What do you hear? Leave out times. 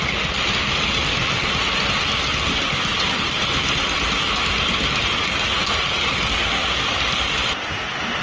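Model train running on the layout's track: a steady rolling rattle of small wheels on rail with faint clicks.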